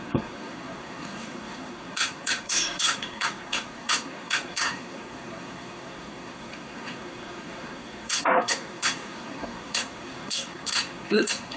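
Metal chopsticks clinking and scraping against a stainless steel bowl. There are two runs of quick, sharp clinks, the second starting about eight and a half seconds in.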